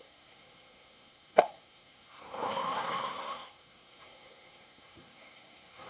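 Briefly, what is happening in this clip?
A sleeping person snoring.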